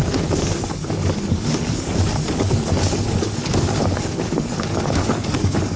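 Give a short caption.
Wind buffeting the microphone: a steady low rumble with crackling gusts.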